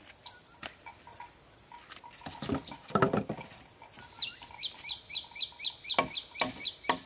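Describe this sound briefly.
Insects droning steadily at a high pitch.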